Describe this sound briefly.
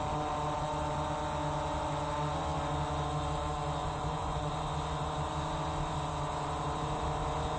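Walkera Voyager 3 quadcopter's electric motors and propellers whining steadily, heard from the aircraft itself.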